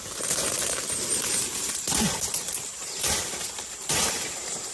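Leaves and fern fronds rustling and swishing as people push through dense undergrowth. There are several louder swishes of brushed-aside branches from about two seconds in.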